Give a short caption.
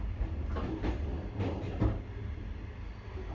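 Passenger train moving through a station yard, heard from inside the carriage: a steady low rumble with frequent, irregular wheel clacks over rail joints and switches.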